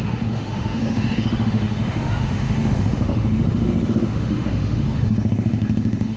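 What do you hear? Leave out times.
Small pickup truck engine running at low speed, heard from its open cargo bed, with motorcycles close by and people talking.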